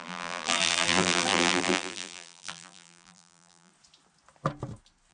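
A bucket of ice and water dumped over an outdoor Wi-Fi access point on a car roof: a splashing, rattling rush for about a second, followed by a few sharp knocks near the end.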